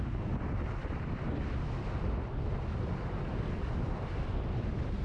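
Rigid inflatable boat running fast over the sea: a loud, steady rush of water and spray along the hull, with heavy wind buffeting on the microphone.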